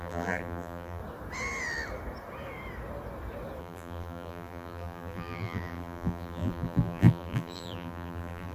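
Birds calling a few times, short cawing calls with one longer call about one and a half seconds in. Near the end comes a cluster of low thumps and one sharp knock, the loudest sound.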